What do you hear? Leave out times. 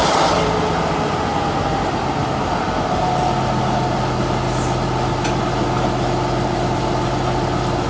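A vehicle engine running steadily.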